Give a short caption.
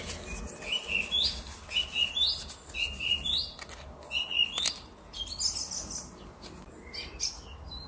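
Small birds chirping throughout, in quick runs of short high notes, over a low steady rumble.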